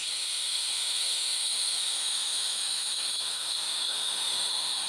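Compressed air venting from a Sullair portable air compressor: a loud, steady hiss that comes on suddenly and keeps going.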